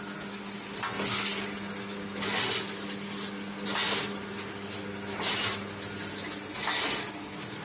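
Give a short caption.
Cup-filler pouch packaging machine running.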